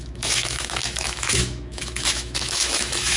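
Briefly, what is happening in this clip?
Small clear plastic bags of diamond-painting drills crinkling and rustling as they are handled and shuffled across a table.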